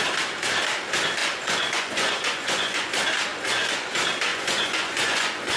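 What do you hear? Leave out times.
Saurer power loom weaving: a fast, steady clatter of evenly repeated strikes.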